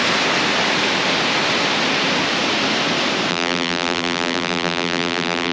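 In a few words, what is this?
water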